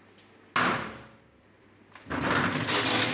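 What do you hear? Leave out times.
Plastic dishwasher rack knocked against a stainless steel sink.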